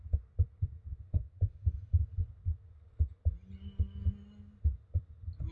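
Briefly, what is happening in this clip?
Skateboard rolling on a concrete sidewalk.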